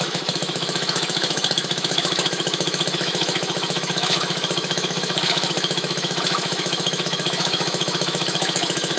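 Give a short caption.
The small two-stroke gasoline engine of an old Maytag washing machine running steadily with a fast, even firing beat, driving the agitator as it churns water and clothes in the tub.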